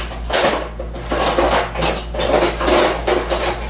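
Metal kitchen utensils clattering in a drawer as someone rummages through it: a run of irregular clinks and knocks.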